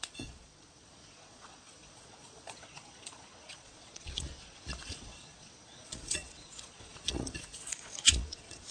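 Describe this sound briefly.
A hand breaking up and pushing a piece of cucumber around a ceramic plate: scattered clinks, taps and dull thumps against the plate and table.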